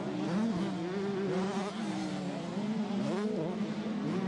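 Several 125 cc two-stroke motocross bikes racing on a dirt track, their engines revving up and down over a steady engine drone.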